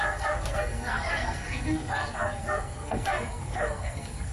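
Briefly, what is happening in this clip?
Chickens clucking in the background, in short scattered calls, with a few light clicks from the wiring being handled.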